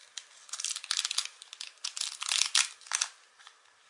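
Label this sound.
foil wrapper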